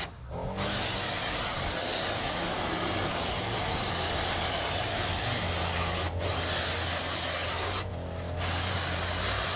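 Lawn-care power equipment running steadily, a dense rasping noise over a low hum, cutting back overgrowth. It breaks off briefly near the start, again around six seconds and just after eight seconds.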